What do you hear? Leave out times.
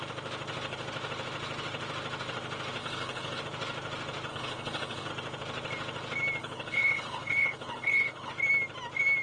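Old belt-driven drum sander running unloaded, its electric motor and belts driving the drum, turned down by a smaller motor pulley: a steady hum with a fine, even fast flutter.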